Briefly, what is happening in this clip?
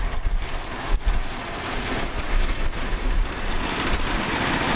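A small open rail trolley runs along the narrow-gauge track with a loud low rumble.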